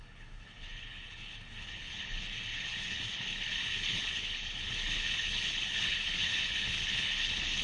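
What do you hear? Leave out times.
Wind and road noise on a camera mounted on the hood of a moving vehicle.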